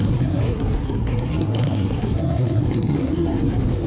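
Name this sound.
vehicle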